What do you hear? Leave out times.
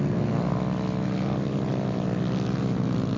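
Several small racing-kart engines running together as the pack approaches, passes and draws away: overlapping engine notes rise and fall with the revs.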